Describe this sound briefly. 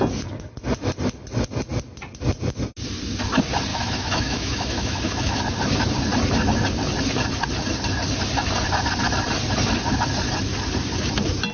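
Soy sauce sauce with minced garlic simmering and sizzling in a wok while a wooden spoon stirs it.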